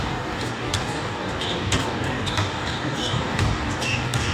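A basketball bouncing on a hard outdoor court, several sharp bounces at irregular intervals of about a second, with short high squeaks of sneakers on the court surface between them.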